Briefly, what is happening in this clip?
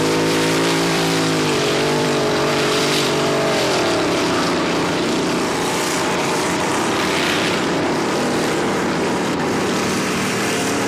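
Grand Prix racing hydroplanes' V8 engines running at speed on the water, their pitch climbing and falling as the boats pass.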